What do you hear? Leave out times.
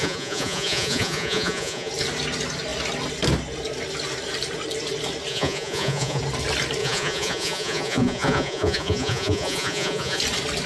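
Kitchen tap running into a sink while a cutting board is washed under it, with scattered knocks and clatters against the sink.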